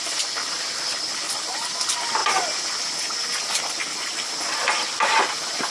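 Light scattered clicks and knocks, coming more often in the last couple of seconds, over a steady faint high hiss.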